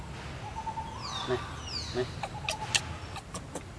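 Forest birds calling: scattered short high chirps and two falling whistles, about a second and two seconds in, with a steady whistle-like tone coming and going.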